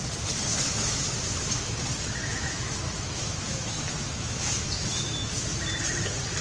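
Steady outdoor background hiss and low rumble, with a few short, high bird chirps about two and a half, five and five and a half seconds in.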